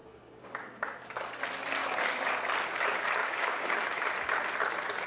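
Audience applauding: a few single claps about half a second in, swelling into full applause that fades out near the end.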